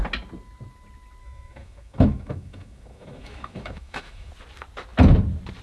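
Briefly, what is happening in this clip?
A 2011 Jeep Wrangler Rubicon's 3.8-litre V6 idling.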